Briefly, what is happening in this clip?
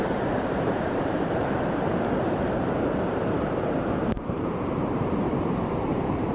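Steady rushing noise of wind and the Indus River's flowing water, broken by many brief dips.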